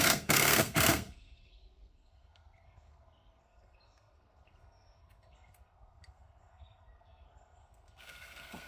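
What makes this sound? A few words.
cordless drill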